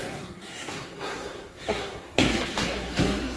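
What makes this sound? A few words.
footsteps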